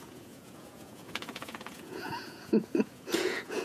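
A quick run of soft ticking sounds from a small dog moving in the snow, about a second in, then a person laughing twice near the end.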